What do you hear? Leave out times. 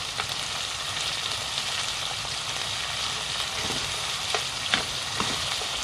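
Chicken breast pieces sizzling in sunflower oil and miso-mayonnaise sauce in a frying pan: a steady frying hiss, with a few light taps of wooden chopsticks against the pan as the pieces are turned.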